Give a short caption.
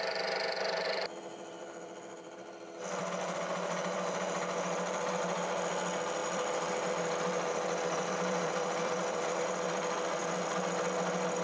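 Bridgeport vertical mill cutting braze and cast iron in the worn slot of an arbor press counterweight: a steady machining chatter with a constant tone from the spindle.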